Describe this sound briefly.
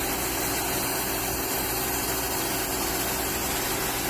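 Automatic orbital TIG welding machine running on a sanitary stainless tube: a steady hum and hiss with a few fixed tones.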